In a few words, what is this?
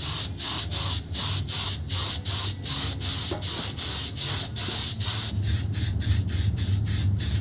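spray paint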